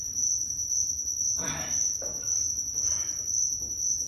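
A steady high-pitched whine, with a couple of faint brief noises about halfway through and again shortly after.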